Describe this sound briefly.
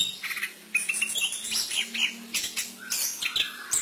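Caged chestnut-capped thrush singing without pause: a dense, rapid stream of high chirps, trills and short whistled phrases, rich in notes mimicked from other birds.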